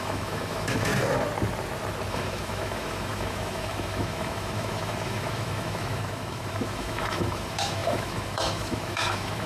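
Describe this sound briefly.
Chicken and mushroom stew simmering in a wok, bubbling steadily.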